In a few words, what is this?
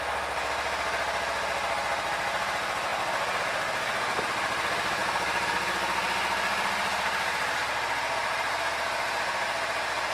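motorcycle engine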